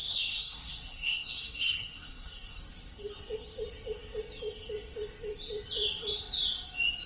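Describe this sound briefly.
Birds calling.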